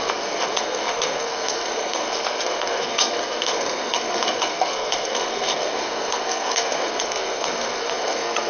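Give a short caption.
Greyhound licking out a plastic yogurt pot.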